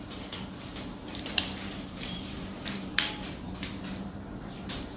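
Kangkong (water spinach) stems snapping and leaves rustling as they are picked off by hand: a few sharp snaps, the loudest about one and a half seconds in and about three seconds in. A steady low hum runs underneath.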